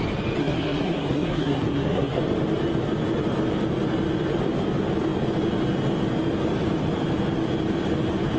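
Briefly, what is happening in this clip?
Boeing 707 jet engines heard from inside the cockpit on the runway.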